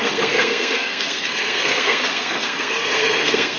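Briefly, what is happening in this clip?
Freight train cars rolling past close by at speed: a steady, loud rush of steel wheels on the rails with clickety-clack over the rail joints and some wavering wheel squeal.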